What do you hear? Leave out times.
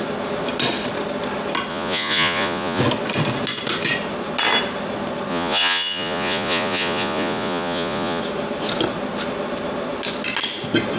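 Metal hand tools, nuts and clamp pieces clinking and knocking against a steel fixture plate and bench as the fixture is taken apart and the brazed cast-iron lathe handle is lifted off.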